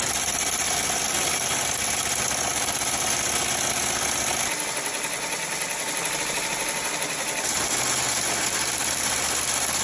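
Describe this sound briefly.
Multi-needle embroidery machine stitching: a steady, rapid mechanical chatter of the needle bar and hum of the drive.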